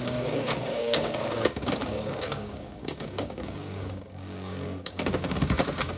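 Two Beyblade X spinning tops, Rhino Horn 3-80 Spike and Dran Sword, spinning in a plastic stadium with a low whir, clattering and knocking against each other and the stadium in quick sharp clicks. The hits ease off about four seconds in, then pick up again.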